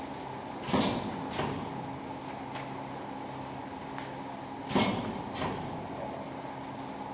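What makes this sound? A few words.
laminating machine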